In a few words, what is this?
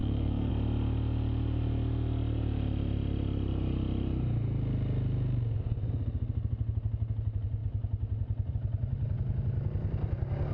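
ATV engine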